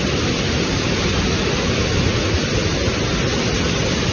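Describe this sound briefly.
Heavy rain and strong wind of a severe thunderstorm: a steady, dense rushing noise.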